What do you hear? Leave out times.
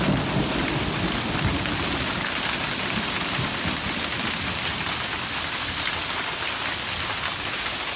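Thunderstorm with hail and heavy rain pattering steadily on leaves and the forest floor.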